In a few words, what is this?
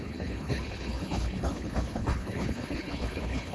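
freight train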